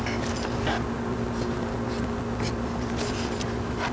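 Sharpie marker scratching and tapping on the aluminium frames of solar panels in short strokes, with a sharper click about three and a half seconds in. A steady low hum runs underneath.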